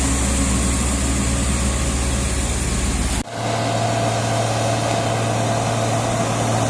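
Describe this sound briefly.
Diesel engines of heavily loaded trucks working hard up a steep climb, loud and steady.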